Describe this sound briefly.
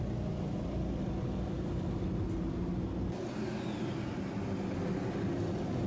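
Several supercar engines rumbling at low revs as the cars creep past in a line.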